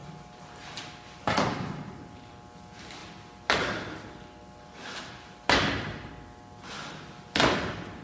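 Feet landing on rubber gym flooring during repeated switch split squat jumps: four thuds about two seconds apart, each with a fainter sound about half a second before it.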